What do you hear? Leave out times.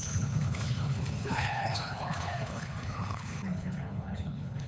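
Fencers' footwork on the piste in a large hall: thudding steps and sharp clicks over a low rumble.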